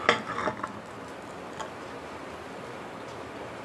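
A ceramic mug set down on a hard surface: a few clinks in the first second, then a faint steady hiss.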